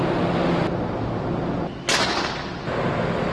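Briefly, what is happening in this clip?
Steady rushing noise of wind and water from a ferry's open deck.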